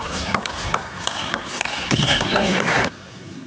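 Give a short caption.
Table tennis rally: the ball clicks sharply and irregularly off the rackets and the table. It comes in two spells.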